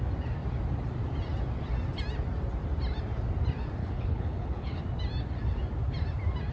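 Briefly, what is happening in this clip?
Distant birds calling: short, wavering high chirps scattered throughout.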